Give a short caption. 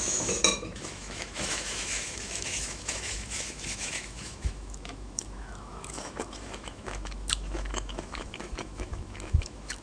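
Close-miked eating: crisp crunching bites and wet chewing and mouth sounds.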